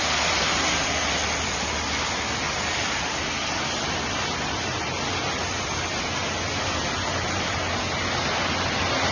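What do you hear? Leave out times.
Nut-roasting and processing machinery running: a steady, even rush of noise over a low hum.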